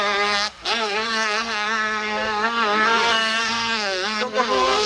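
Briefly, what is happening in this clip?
Dirt bike engine revving hard on a steep hill climb, its pitch wavering up and down with the throttle.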